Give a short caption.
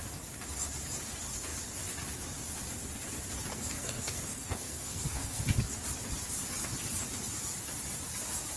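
Dense, steady high-pitched hissing chatter of a large bat colony swarming in a rock-crevice cave, with a low rumble underneath.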